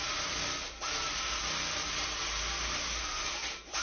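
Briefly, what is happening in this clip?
Pneumatic nibbler running and punching its way through sheet-metal plate to cut out a round shim, a continuous chattering noise with a wavering whine.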